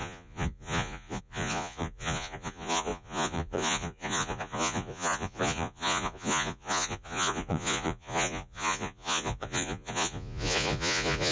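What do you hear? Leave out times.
Slime being handled by hand.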